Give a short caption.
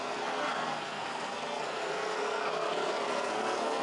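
Airbus A320 airliner's jet engines running as it rolls past on the runway after landing.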